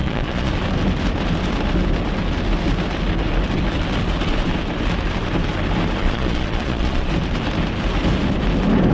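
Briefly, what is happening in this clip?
Heavy rain falling hard on a car's windshield and roof, heard from inside the moving car in a severe thunderstorm, as a steady dense hiss.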